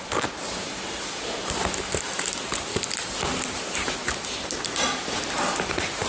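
Brown paper-wrapped parcel being picked and torn open by hand: an irregular run of scratching, crinkling and tearing sounds.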